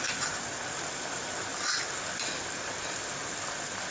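Steady sizzling hiss from a pan of sauce heating on a gas burner turned up full. A few light knocks and a short scrape sound near the start and about two seconds in, as cornstarch is mixed in a bowl.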